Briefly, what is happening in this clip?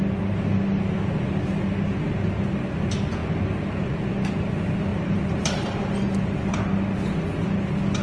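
Steady low industrial machinery hum.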